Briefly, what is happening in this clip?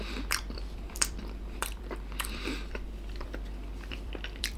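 A person chewing a soft meat-and-barley-filled pastry pocket close to the microphone: a long run of wet clicks and smacks from the mouth.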